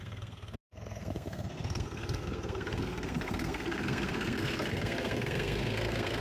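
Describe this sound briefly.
Mahindra 575 DI tractor's diesel engine running steadily under load while it pulls a scraping implement through dry soil.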